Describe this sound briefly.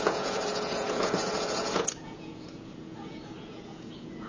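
Steel parts scraping and clinking against each other.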